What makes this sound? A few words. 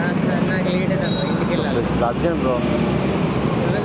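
street traffic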